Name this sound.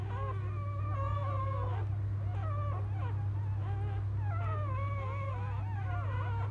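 puppy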